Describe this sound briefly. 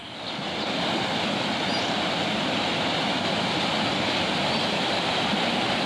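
Floodwater rushing over a small concrete weir on a swollen river.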